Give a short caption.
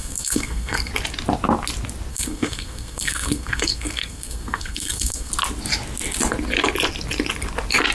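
Close-miked eating sounds of soft cream cake: chewing and wet mouth sounds, with many short clicks from a plastic spoon against a clear plastic cake box.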